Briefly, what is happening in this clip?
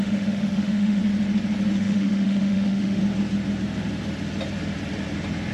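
A Jeep's engine crawling in low gear, heard from inside the cab: a steady low note.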